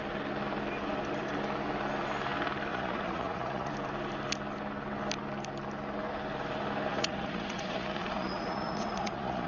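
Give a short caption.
Light single-rotor helicopter in flight, towing a pulling line during power line stringing: a steady rotor and engine drone with a constant low hum.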